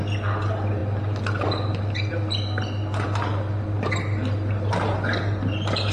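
Badminton play: sharp racket strikes on shuttlecocks at irregular intervals, with short high shoe squeaks on the court floor, over a steady low hum.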